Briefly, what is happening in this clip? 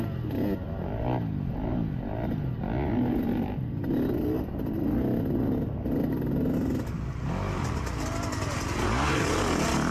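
Yamaha YZ125X two-stroke single-cylinder dirt bike engine heard from the rider's position, its pitch rising and falling constantly as the throttle is worked.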